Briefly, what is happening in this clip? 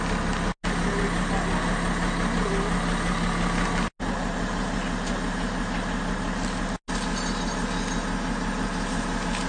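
Rushing river water mixed with engine noise as a crawler tractor tows a truck through the current.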